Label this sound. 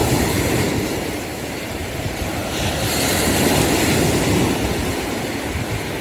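ocean waves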